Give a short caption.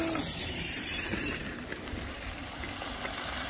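Mountain bikes passing on a loose, dusty dirt trail: a steady hiss of knobby tyres rolling over dirt, with wind rumbling on the microphone.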